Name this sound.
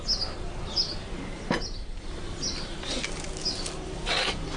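bird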